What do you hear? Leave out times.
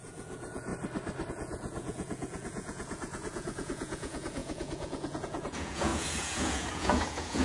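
Helicopter rotor chop, a fast steady beating that fades in.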